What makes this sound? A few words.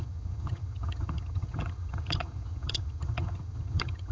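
footsteps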